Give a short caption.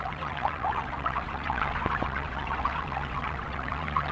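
Water pouring steadily from a railway water crane's spout and splashing onto a man standing beneath it and the ground below, a continuous rushing splash.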